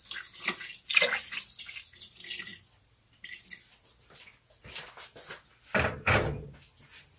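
Water poured from a spouted jug into a metal pot of raw pork, a steady splashing that stops about two and a half seconds in. A few light knocks follow, and a louder thud about five and a half seconds in.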